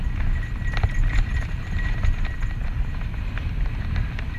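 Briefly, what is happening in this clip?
Santa Cruz Tallboy LTc mountain bike descending a dirt singletrack at speed: tyres running over packed dirt and roots, the bike's chain and frame rattling over bumps, and wind buffeting the microphone as a heavy rumble.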